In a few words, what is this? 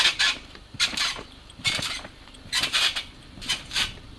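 trampoline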